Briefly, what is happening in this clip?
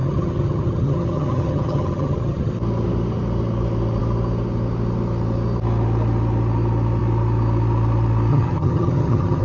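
JCB backhoe loader's diesel engine running steadily under load while the backhoe arm works.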